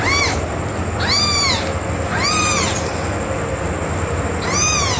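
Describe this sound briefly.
A cat meowing.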